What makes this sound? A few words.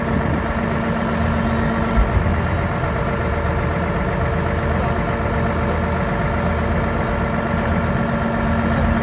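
truck engine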